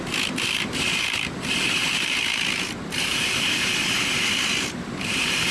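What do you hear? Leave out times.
A lathe tool cutting a spinning segmented wooden bowl blank.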